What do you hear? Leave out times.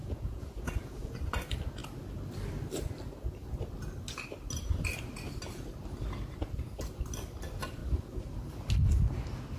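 Metal spoon and fork clinking and scraping on a plate in irregular light taps, with chewing in between.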